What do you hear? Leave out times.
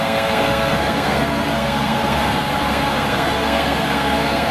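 A Sandvik DX680 crawler drill rig's Caterpillar C7 diesel engine running steadily under hydraulic load while the rig folds its drill boom down from upright.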